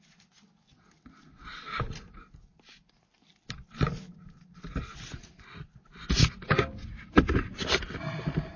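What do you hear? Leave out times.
Irregular metallic clicks, knocks and scrapes as the rocker arms of an AMC 327 V8's open valvetrain are pressed down by hand, with the engine not running, to check for a collapsed hydraulic lifter. Breathing close to the microphone throughout.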